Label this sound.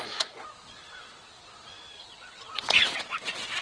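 fishing reel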